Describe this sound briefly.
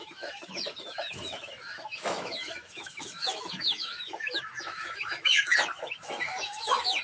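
A flock of young chickens clucking and peeping continuously, many short overlapping calls.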